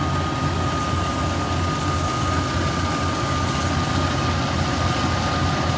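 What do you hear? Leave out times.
A rice combine harvester's engine and cutting machinery run steadily as it works toward the camera through a boggy paddy, with a low hum and a thin steady whine. The sound grows slowly louder as the combine closes in, mixed with the engine of a tracked grain carrier nearby.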